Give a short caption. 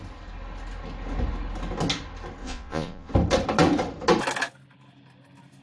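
Rust-rotten sheet-steel front wing of a Mk2 Ford Escort being pulled and bent by hand, the panel flexing and clattering.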